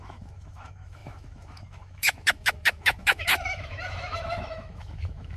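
Domestic fowl calling: a quick run of about seven harsh notes, then a second or so of noisier, wavering calling.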